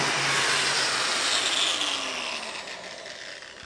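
Angle grinder spinning a Norton EasyTrim flap disc against a sharp 90-degree steel edge, trimming away the disc's nylon backing plate to free fresh abrasive flaps: a steady, hissing, rasping grind that fades out over the last second or so as the grinder winds down.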